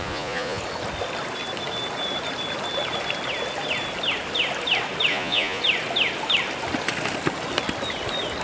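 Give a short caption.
Shallow creek water running steadily.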